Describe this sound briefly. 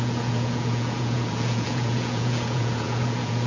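1993 Casablanca Delta II ceiling fan running with a steady low electrical hum and buzz. The fan is on a solid-state speed control turned all the way down with its pull chain on medium, a setting at which this fan buzzes more.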